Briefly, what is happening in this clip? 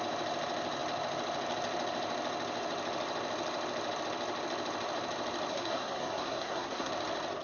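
Bernina sewing machine running steadily at an even speed, sewing a dense satin stitch (its widest zigzag at a very short stitch length) along a fabric edge.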